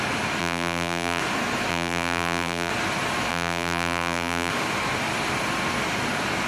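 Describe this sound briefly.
Concrete pump truck's diesel engine running steadily under load, driving the hydraulics as the pump boom is unfolded.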